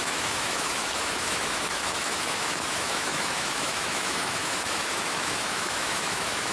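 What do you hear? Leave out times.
Steady rain falling: an even hiss with scattered louder drops.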